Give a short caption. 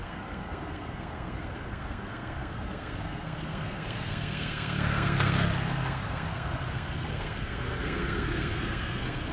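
Steady road-traffic and riding noise: engine and tyre rumble with a noisy haze.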